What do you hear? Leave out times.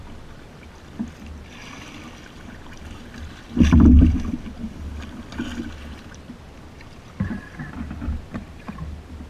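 Kayak paddling: the paddle dips and splashes.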